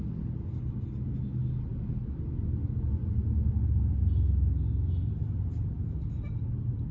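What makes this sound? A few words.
rumble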